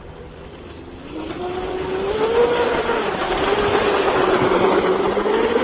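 Pro Boat Veles 29 V2 radio-controlled speedboat running fast close by: the electric motor's whine with a hiss of spray from the hull. It grows loud about a second in, and its pitch climbs, dips and rises again as the boat passes.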